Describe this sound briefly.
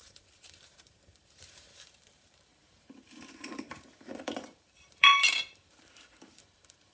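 Brass pot and metal utensils clinking and scraping as they are handled on a clay wood-fired stove.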